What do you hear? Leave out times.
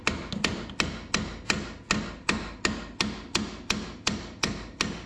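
Hammer blows on a part of a two-wheel tractor's gearbox, driving a tight-fitting part into its seat: a few light taps.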